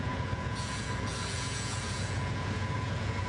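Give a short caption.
A VIA Rail GE P42DC diesel locomotive and its coaches roll slowly past a station platform: a steady engine rumble with a thin whine, and wheels on the rails.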